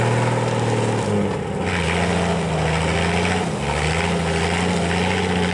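Toyota FJ's engine running steadily as the truck drives up a dirt trail. Its note shifts a little over half a second in and again near the middle.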